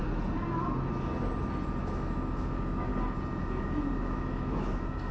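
Inside a Matsuura Railway diesel railcar under way: the diesel engine runs steadily under the rumble of wheels on the rails. A faint high whine dips slightly in pitch about half a second in.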